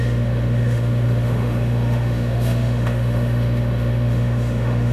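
Steady low electrical hum, with a few faint ticks.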